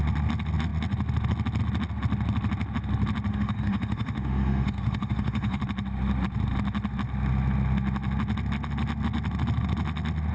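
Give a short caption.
Buell XB9SX's 984 cc air-cooled V-twin engine running steadily as the motorcycle rides along, heard loud from a handlebar-mounted camera.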